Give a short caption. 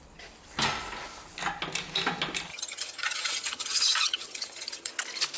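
Scattered metal clicks, knocks and short squeaks as the steel frame and deck of a BendPak scissor lift are handled and set in place.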